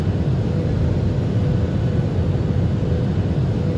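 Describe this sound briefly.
Airliner cabin noise at cruise: a steady low roar of jet engines and rushing air.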